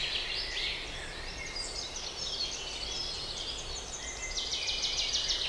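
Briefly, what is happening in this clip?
A dense chorus of many small birds chirping and trilling without a break, a continuous birdsong ambience.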